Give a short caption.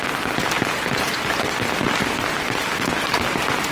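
Heavy rain falling steadily, with many sharp separate drop hits over the hiss.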